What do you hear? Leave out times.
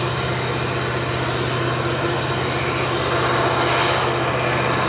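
Diesel-electric locomotive working hard under load, hauling a loaded coal train up a mountain grade: a steady low engine drone over the rumble of steel wheels on the rails, slowly fading as the train draws away.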